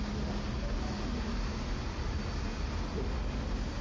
essen, rathaus galerie, entry to subway
Im Zugangsbereich zu den U Bahnen. Geräusche von Passanen, der Rolltreppenanlage und der Bodenreinigungsmaschine eines Reinigungsteams.
at the entrance to the subway station. souns of pasengers, the moving stairways and a cleaning machine
Projekt - Stadtklang//: Hörorte - topographic field recordings and social ambiences
Essen, Germany